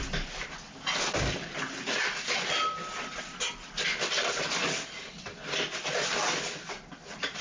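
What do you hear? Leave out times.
Bicycle tyre and inner tube being handled and worked onto a wheel rim by hand: irregular rubber rubbing, rustling and clicks.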